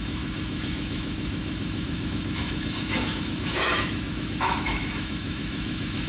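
Steady low hum with three short sharp clicks a little past the middle, the second the loudest.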